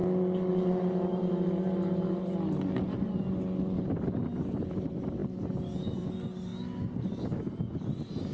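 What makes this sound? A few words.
rally car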